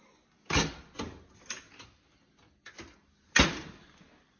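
Doors of a Whirlpool Gold built-in microwave and wall oven being opened and shut: a series of clunks and knocks, the loudest just under a second in and about three and a half seconds in.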